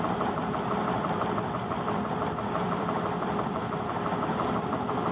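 Stationary edge belt sander running with a steady hum while a wooden board is pressed against the moving sanding belt and sanded.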